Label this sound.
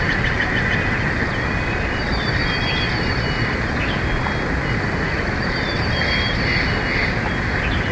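bird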